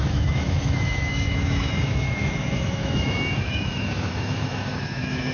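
High whine of the Flyzone Calypso's small electric motor and propeller, sliding up and down in pitch, under a heavy low rumble of strong wind buffeting the microphone.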